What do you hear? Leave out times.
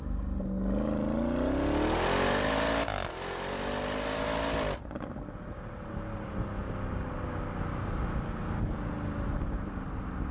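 Porsche Cayenne Turbo GT's twin-turbo V8 exhaust heard right at the tailpipes while driving. The note climbs with the revs and drops back at each upshift.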